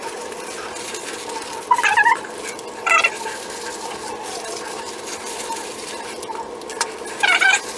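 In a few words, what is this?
dog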